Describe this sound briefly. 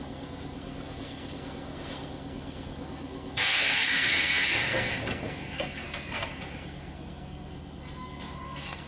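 Inside a JR West 105 series electric multiple unit car, the onboard equipment hums steadily.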